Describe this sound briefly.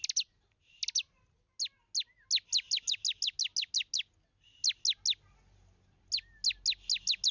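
Bar-winged prinia (ciblek) singing vigorously.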